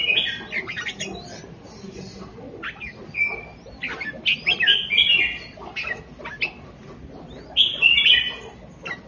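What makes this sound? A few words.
bulbul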